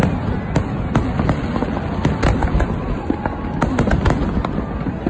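Fireworks display: aerial shells bursting in a dense, irregular barrage of sharp cracks and bangs, several a second, over a steady low rumble.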